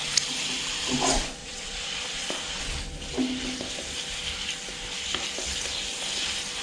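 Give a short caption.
Food sizzling in a hot wok as it is stir-fried, with a few knocks of the stirring utensil against the pan.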